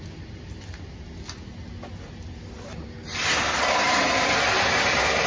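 Water starting to spray into a tarp-lined pickup bed as it begins to fill. It comes in a little past halfway as a steady hiss.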